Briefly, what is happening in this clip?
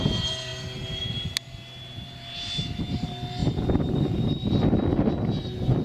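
Twin electric ducted fans of a Freewing Messerschmitt Me-262 RC model jet in flight: a steady high whine over a rushing noise.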